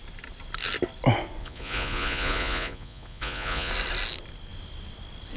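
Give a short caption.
Crickets trilling steadily, with several soft swells of rustling noise over them.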